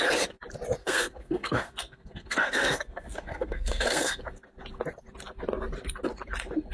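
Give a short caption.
Close-miked eating sounds of a man chewing and smacking on pieces of sheep's head meat.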